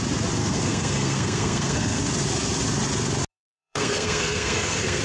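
Steady outdoor background rumble and hiss. It drops out completely for under half a second about three and a half seconds in, then goes on.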